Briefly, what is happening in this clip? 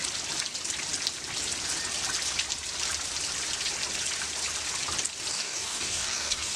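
Heavy rain falling steadily. Over it, a tornado warning siren winds up in pitch and holds a steady wail.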